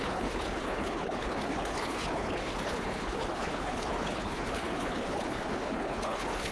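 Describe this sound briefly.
Calm sea water lapping gently in a shallow bay: a steady, even wash with a few brief ticks and small splashes.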